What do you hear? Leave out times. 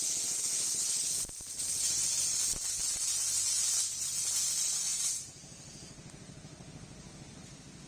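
MIG welding arc running on the steel of a loader bucket.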